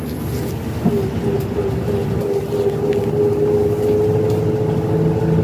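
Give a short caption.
Inside a moving city bus.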